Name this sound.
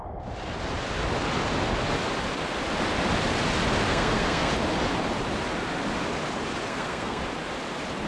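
river rapids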